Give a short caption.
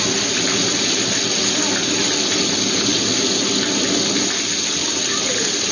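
Pieces of katla fish sizzling steadily in hot oil in a wok.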